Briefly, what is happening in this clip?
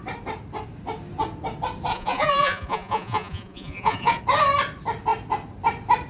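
Chickens clucking in quick runs of short calls throughout.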